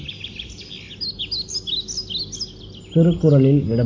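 Small birds chirping and twittering in the background, with a quick run of short high chirps in the middle. A man's voice starts speaking near the end.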